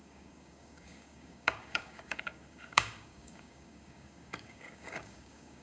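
Hard plastic NGC coin holders clicking and clacking against one another and the wooden table as one slab is set down and another picked up: a handful of sharp clicks, the loudest about two and a half seconds in.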